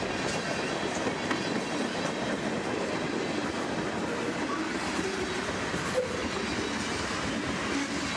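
A Huron & Eastern freight train rolling past, a steady, loud rumble of cars on the rails.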